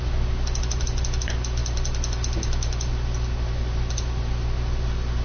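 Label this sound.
computer mouse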